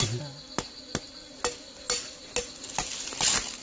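Machete chopping meat on a banana-leaf mat, sharp regular strokes about twice a second. A thin, steady insect whine runs underneath.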